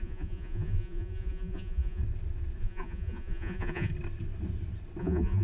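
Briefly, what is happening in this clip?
An off-road 4x4 driving slowly over a rutted, muddy forest track: a steady low engine and drivetrain rumble, with knocks and rattles from the body and suspension as it lurches over the ruts.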